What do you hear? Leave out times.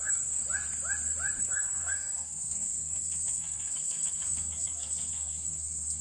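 Steady high-pitched insect chorus.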